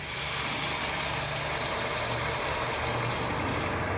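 Liquid nitrogen boiling off with a steady hiss as the room-temperature superconductor assembly is lowered into the cooling container; it starts suddenly and eases slightly, with a low steady hum beneath.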